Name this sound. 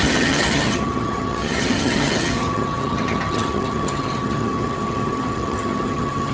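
sewing machine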